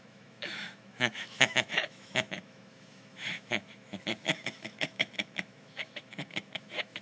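Breathy laughter: two runs of quick short puffs, about four a second, each starting with a gasping breath in, one about a second in and the other about three and a half seconds in.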